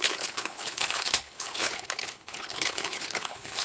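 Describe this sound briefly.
Clear plastic bag crinkling as hands open it and handle the small pieces inside.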